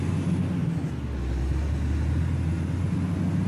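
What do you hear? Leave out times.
Caterpillar 120K motor grader's diesel engine working under load, a steady low drone.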